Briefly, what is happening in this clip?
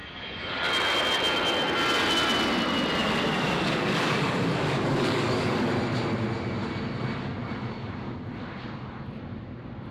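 Twin jet engines of an Airbus A320-family airliner at takeoff thrust as it lifts off and climbs away.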